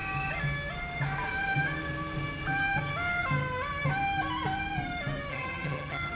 Beitou - Intersection
Traffic Noise, Traditional FestivalsSony, PCM D50 + Soundman OKM II